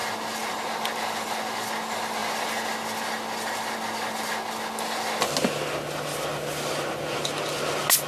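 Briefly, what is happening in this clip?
Steady faint hiss.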